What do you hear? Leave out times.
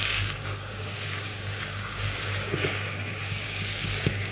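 A steady low hum and hiss of background noise, with soft, irregular rustles of cloth and skin as hands press and knead a body lying on a floor mat.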